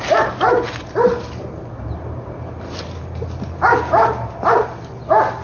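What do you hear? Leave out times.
A dog barking in short, pitched barks.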